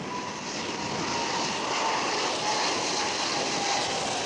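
Twin GE90 turbofans of a Boeing 777-300ER at takeoff thrust as it climbs away: a steady jet roar with a whine that slowly falls in pitch.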